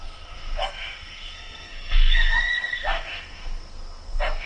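Dog barking: several short, sharp barks about a second apart, with a drawn-out high-pitched call in the middle. A low thump on the microphone about two seconds in is the loudest sound.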